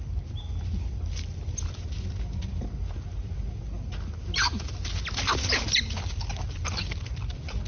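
Macaque monkeys giving a quick burst of short, high-pitched squeals and chirps with falling pitch about four and a half to six seconds in, with one brief high chirp earlier.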